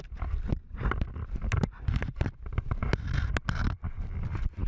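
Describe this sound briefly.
An action camera being bitten and mouthed by a crocodilian: a low rumble with a rapid, irregular run of sharp knocks and scrapes as the jaws and teeth strike the camera housing.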